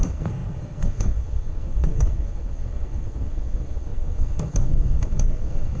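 Sharp clicks, mostly in close pairs, recurring every second or so. A low steady rumble comes in about half a second in.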